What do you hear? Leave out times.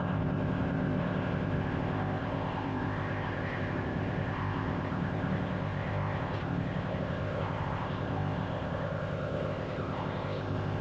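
LMP3 prototype race car's engine heard from inside the cockpit, accelerating hard up through the gears: the pitch climbs and drops sharply at each of several upshifts.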